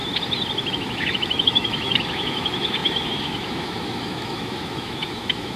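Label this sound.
bird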